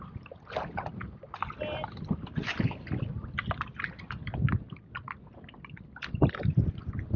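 Shallow bay water splashing and sloshing in short, irregular strokes, as from an angler wading or small waves slapping around him.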